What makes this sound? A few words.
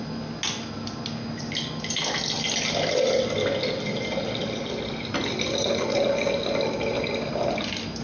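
liquid pouring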